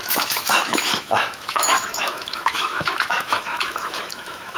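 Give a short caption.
Young yellow Labrador snapping and biting at squirts of water from a squeeze bottle: a quick, irregular run of short jaw snaps and clicks.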